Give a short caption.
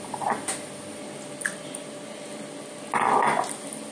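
Short clicks and clinks of guava slices and fingers against a ceramic bowl and glass jar as the fruit is handled and dipped.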